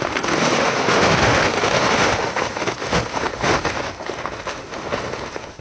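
Leaves and twigs of a pear tree rustling and crackling as branches are pulled and pears picked, loudest about a second or two in, then easing off.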